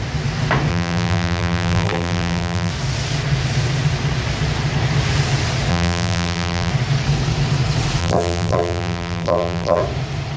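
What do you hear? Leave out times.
Meat sizzling as it browns in hot oil in a cast-iron kazan for plov, a steady frying hiss over a low steady rumble.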